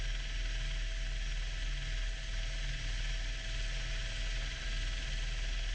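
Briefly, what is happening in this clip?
Helicopter running steadily, heard from inside the cabin with the door open: a steady high whine over a low, pulsing rotor beat.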